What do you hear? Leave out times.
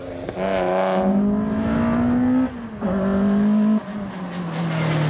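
Hillclimb race cars driven hard one after another, engines revving high. The pitch climbs and drops back again and again with each gear change.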